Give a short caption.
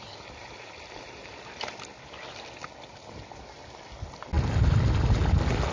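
Mutton frying in a pan with a low, even sizzle.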